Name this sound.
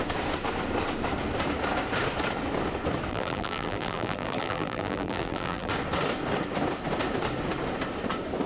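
steam train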